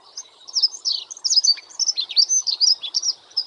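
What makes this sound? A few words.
songbird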